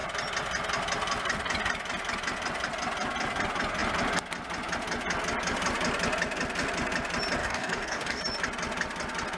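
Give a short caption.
1964 Deutz D15's air-cooled single-cylinder diesel engine running steadily while pulling a plough.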